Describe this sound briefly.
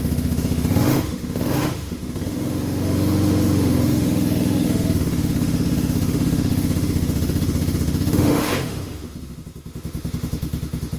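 Small off-road three-wheeler and ATV engines running as they are ridden, revving up and down several times.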